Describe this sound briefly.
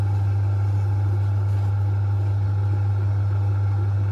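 Steady low electrical hum at one pitch.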